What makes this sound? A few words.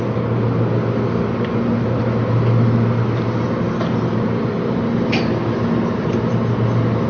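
engine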